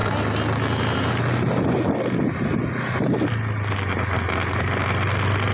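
Steady low engine hum of a moving open vehicle with wind rushing over the microphone, and a couple of brief louder sounds near the middle.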